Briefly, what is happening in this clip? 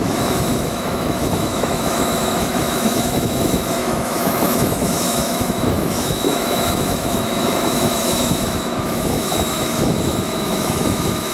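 British Rail Class 55 Deltic 55022's twin Napier Deltic two-stroke diesel engines running steadily under power, heard from a coach close behind the locomotive, over the rumble and clatter of the train's wheels on the track.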